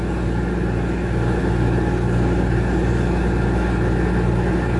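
Steady low mechanical hum of household machinery, with a low throb pulsing about twice a second.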